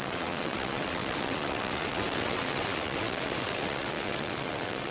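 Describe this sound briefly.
Distant ocean surf at the base of the coastal cliffs.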